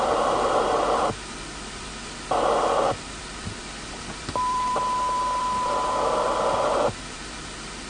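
The FM CB receiver's audio hiss cuts in and out abruptly several times as the squelch opens and closes. About halfway through, a steady 1 kHz test tone comes through the receiver for a couple of seconds, with the hiss returning under it before both cut off.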